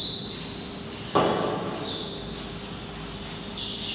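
Handheld whiteboard eraser wiping marker writing off a whiteboard in several short, high-pitched rubbing strokes about a second apart, with one sharp knock about one and a half seconds in.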